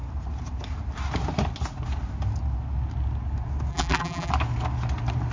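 Paper pages of a tube chart book being leafed through by hand: a few brief rustles and soft taps, over a low steady hum.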